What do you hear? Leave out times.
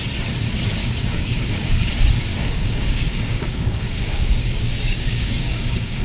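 Distant SY-class steam locomotive working a train, a steady low rumble with a hiss of steam.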